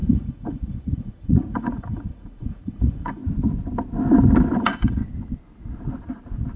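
Gusty wind buffeting the microphone, with water slapping against the plastic kayak hull and a few handling knocks. The loudest of these is a sharp click a little after four and a half seconds in.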